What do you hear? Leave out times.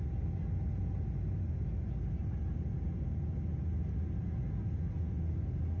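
Cabin noise of a Boeing 777-300 taking off, heard from a window seat over the wing: the jet engines at takeoff thrust make a loud, steady low rumble.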